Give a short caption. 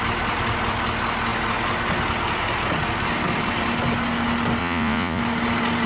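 Diesel truck engine idling steadily.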